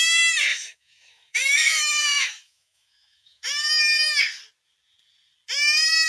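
Young antelope bleating in distress while held by a cheetah: four drawn-out bleats, each about a second long and about two seconds apart.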